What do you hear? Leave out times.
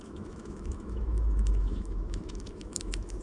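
Eurasian bullfinches pecking and husking sunflower seeds on snow: many small clicks and crunches.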